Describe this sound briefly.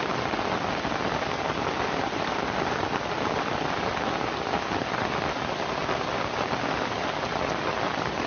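Rain falling steadily on a thatched roof of dried lontar palm leaves: a dense, even patter with no letup and no thunder.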